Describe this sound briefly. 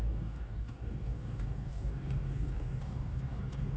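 Vehicle engine and road rumble heard from inside the cabin while driving, a steady low drone.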